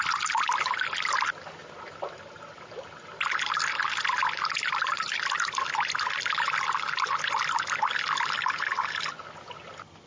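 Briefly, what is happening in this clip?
Moving water trickling and splashing with a high, hissing sound, heard in separate stretches that start and stop abruptly.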